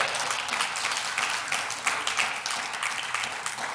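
A church congregation applauding, the clapping slowly dying down toward the end.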